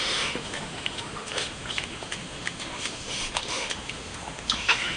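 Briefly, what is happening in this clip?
People eating a meal: irregular sharp clicks of chopsticks and tableware against bowls, with chewing and biting noises in between.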